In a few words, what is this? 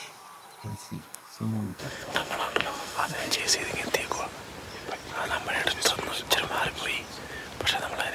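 whisper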